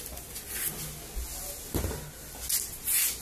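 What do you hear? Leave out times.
Ripe bananas being peeled by hand: soft rubbing and tearing of the peel, with scattered light clicks and knocks as the fruit is handled over the bowl.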